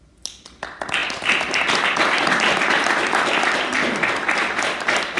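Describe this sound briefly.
Audience applauding.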